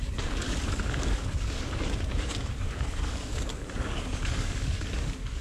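Mountain bike rolling fast down a leaf-covered dirt singletrack: tire and trail noise under a heavy, deep rumble of wind on the camera's microphone. No freehub ticking is heard, since the Onyx sprag-clutch rear hub is silent.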